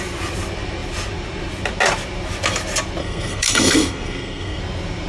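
Hard 3D-printed plastic tiles handled by hand on a cutting mat: a few light clicks and taps, a sharp one about two seconds in, another a moment later, and a short clattering scrape near the four-second mark.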